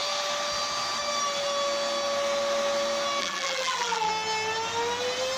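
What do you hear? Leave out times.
Makita trim router running with a steady high whine.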